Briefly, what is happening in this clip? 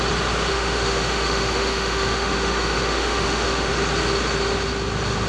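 Bucket truck's engine running steadily at idle while the Terex Hi-Ranger aerial boom is raised and extended by its hydraulics.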